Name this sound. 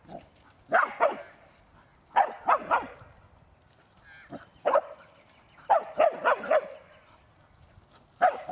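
dog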